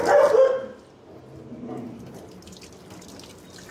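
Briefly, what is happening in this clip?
Water running from a grooming-tub hose sprayer, with a dog barking in three short bouts.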